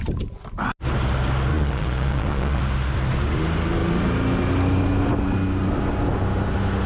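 Small boat's outboard motor running under way, with wind buffeting the microphone and water rushing past the hull. A brief splashy stretch ends in a sudden cut-out about half a second in, and the steady motor and wind noise follow.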